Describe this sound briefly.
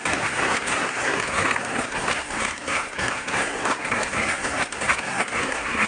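Audience applauding steadily, many hands clapping without a break.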